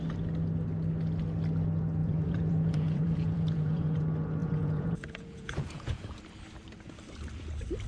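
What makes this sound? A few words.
trolling motor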